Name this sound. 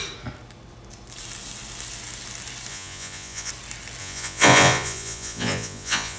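frying pan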